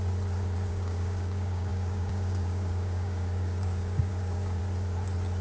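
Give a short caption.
Steady low electrical hum with several fixed tones stacked on it. Over it come faint, light clicks of a computer mouse now and then as shapes are dragged and rotated.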